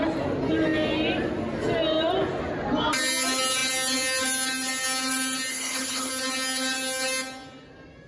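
Tesla coil firing: its spark discharge gives a loud, steady buzz at one pitch that starts about two and a half seconds in and cuts off suddenly some four seconds later.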